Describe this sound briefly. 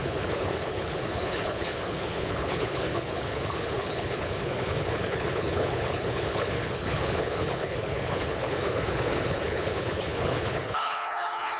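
Freight train wagons rolling steadily past on the rails, a continuous rumble with wheel clatter.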